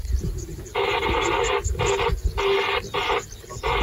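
Lions at a kill growling in about five short bursts of half a second to a second each, over a low rumble of wind.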